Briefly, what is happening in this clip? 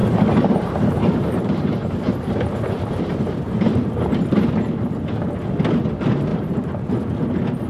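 A sled-dog team pulling a wheeled cart over a gravel road: a steady rumble and crunch of wheels on gravel, with rattling from the rig and the quick patter of the dogs' feet.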